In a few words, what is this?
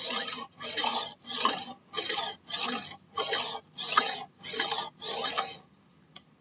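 whetstone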